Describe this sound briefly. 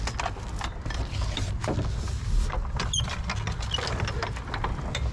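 Car jack being handled and set in place under the car: irregular clicks and knocks over a low rumble.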